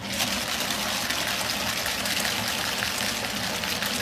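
A drink-shaking machine running, its two capped cups shaking rapidly back and forth: a steady mechanical rattle with liquid sloshing inside the cups.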